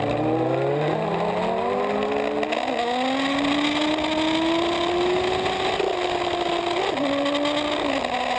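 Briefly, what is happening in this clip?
Suzuki GSX-R 1000 inline-four engine accelerating hard.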